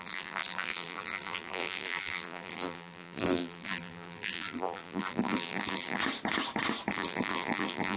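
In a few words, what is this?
squeeze bottle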